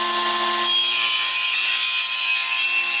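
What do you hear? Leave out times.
Wooden boards knock and clatter as a slab is pulled from a stack.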